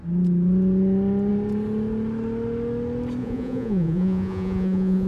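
2010 Ford Mustang's 4.0-litre V6 running with its muffler removed, heard from inside the cabin while driving: the exhaust note climbs slowly under acceleration, falls with an automatic upshift about three and a half seconds in, then holds steady. It drops away briefly just after the start.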